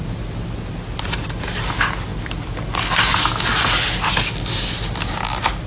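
A page of a hardcover picture book being turned by hand: faint paper rustling that builds toward the middle, with two sharp paper snaps, one about two and a half seconds in and one near the end.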